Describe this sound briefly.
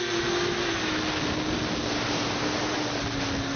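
Brushless motors and 5-inch propellers of an FPV quadcopter, heard through its onboard camera: a steady whine whose pitch keeps sliding up and down as the throttle changes. Wind rushes over the microphone underneath.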